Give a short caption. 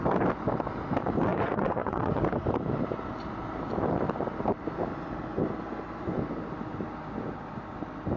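Shuttlelift 5540 carry deck crane's engine running steadily while the hydraulic boom is raised and retracted.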